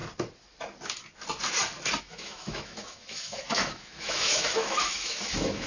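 Cardboard box being opened: packing tape slit with a knife, the flap pulled open and the inner box slid out, making a string of scrapes, rustles and knocks of cardboard.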